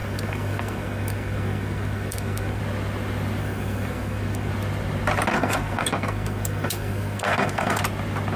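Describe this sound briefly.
Metal and plastic Infinity Nado spinning-top parts clicking and clattering in short bursts as the tops are taken apart and their attack rings swapped, with a steady low hum underneath.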